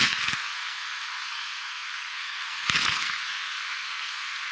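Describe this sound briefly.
Soft ocean waves: a steady high hiss of water.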